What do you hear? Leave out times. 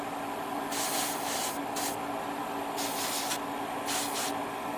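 Airbrush spraying paint onto small model-kit parts in short hissing bursts, about seven of them, over a steady machine hum.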